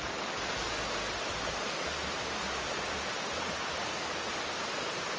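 Mountain stream water rushing, a steady even noise.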